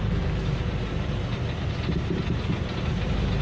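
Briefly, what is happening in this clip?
Heavily loaded light dump truck's engine running slowly as the truck crawls down a steep, rutted dirt track.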